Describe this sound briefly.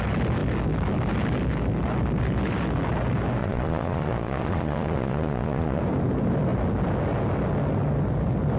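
Loud, steady low rumble with a rushing hiss above it, unbroken throughout.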